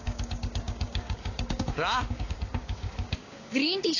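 Motorcycle engine idling with a steady, rapid low beat, which stops abruptly about three and a half seconds in.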